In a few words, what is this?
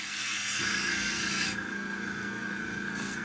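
airbrush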